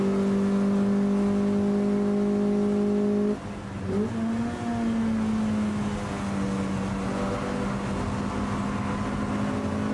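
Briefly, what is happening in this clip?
Toyota MR2 race car's four-cylinder engine heard from inside the cockpit, held at high revs under load.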